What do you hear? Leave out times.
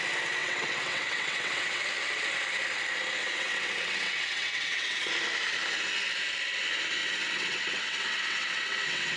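Bench-mounted circular saw running with a steady high whine, ripping thin strips of wood as they are pushed through the blade.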